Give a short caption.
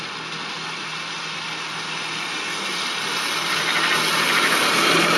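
A vehicle passes by.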